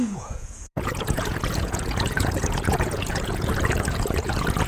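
A man's short exclamation falling in pitch. About a second in, it breaks off abruptly into close-up water splashing and trickling, a dense crackle of many small clicks.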